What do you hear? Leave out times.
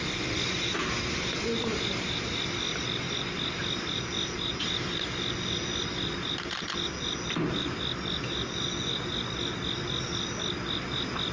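Crickets chirping steadily in a rapid, pulsing high trill, over a low steady hum.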